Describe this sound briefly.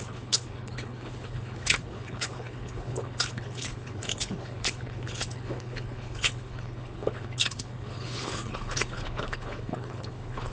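Close-miked eating.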